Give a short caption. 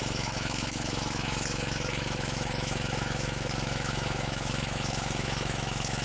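Honda FJ500 power weeder's small single-cylinder four-stroke engine running steadily while its tines churn the soil and it pulls a ridger attachment through the furrow.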